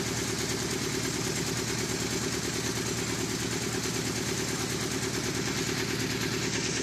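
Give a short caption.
A river ferry's engine running steadily under way: a low engine drone with a fast, even pulse that holds constant throughout.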